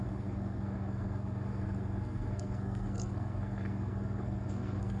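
A steady low hum with a few faint ticks over it.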